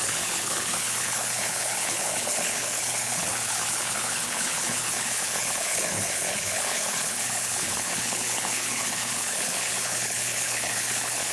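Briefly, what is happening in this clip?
Spray Tech premix spray-up gun spraying a cement premix: a steady hiss of compressed air and spray, with a steady low machine hum beneath it.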